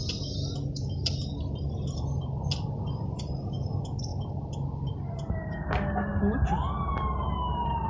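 Traffic rumbling steadily with high chirping over it. From about five and a half seconds in, the sirens of approaching fire apparatus start wailing: one sweeps up sharply, then several overlapping tones fall slowly and rise again.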